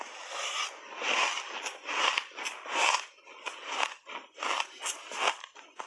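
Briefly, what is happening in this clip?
Close-miked crunching and chewing of a big mouthful of shaved ice coated in matcha and milk powder.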